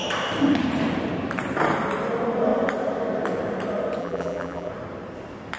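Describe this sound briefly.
Table tennis ball struck back and forth in rallies: quick sharp pings off the bats and table.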